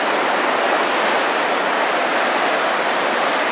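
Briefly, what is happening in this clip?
Ocean surf, a steady even wash of waves with no single breaker standing out.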